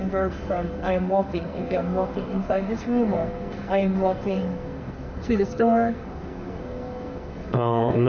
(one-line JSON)
{"title": "Columbus College of Arts & Design, walking two blocks south to get a sandwich - Old car dealership", "latitude": "39.96", "longitude": "-82.99", "altitude": "234", "timezone": "Europe/Berlin"}